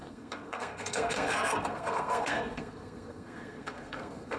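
Metal kebab skewers being set into the notches of a stainless-steel grill wind guard: a few short metallic scrapes and clicks in the first half, and another near the end.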